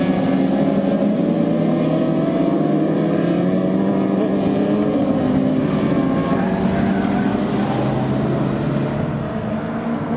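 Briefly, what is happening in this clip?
Several racing sport-bike engines revving hard together, their overlapping notes sweeping up and down in pitch as the pack accelerates and passes.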